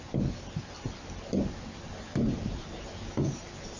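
Marker pen writing on a whiteboard: a few faint, short strokes and taps, roughly one a second.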